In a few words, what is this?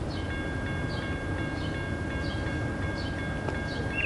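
birds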